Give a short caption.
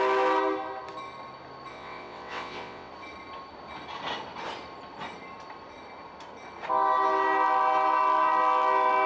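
Diesel locomotive's air horn sounding the grade-crossing signal.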